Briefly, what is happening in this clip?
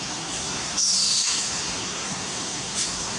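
A DMCJX-502K CNC hydraulic busbar cutting and punching machine running with a steady hum.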